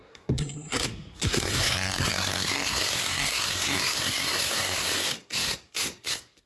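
Cordless driver with a long bit extension driving a screw through a metal trunking clip into the wall: two short starts, then a steady run of about four seconds, then a few short blips as the screw is snugged home.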